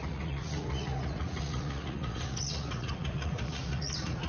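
Outdoor evening ambience: a steady low rumble with birds chirping, two short high falling calls standing out just past halfway and near the end.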